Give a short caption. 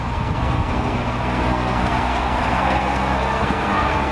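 A vehicle's engine running steadily with tyre and gravel-road rumble, heard from inside the cabin.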